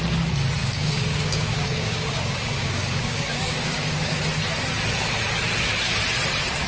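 Rain falling steadily on a wet road, an even hiss, under the low steady hum of a van's engine idling.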